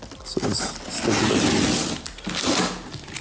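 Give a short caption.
Packing tape being ripped and peeled off a cardboard box, with crinkling.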